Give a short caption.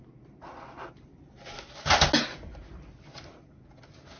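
Scattered knocks, scrapes and crackles of plant pots and potting soil being handled.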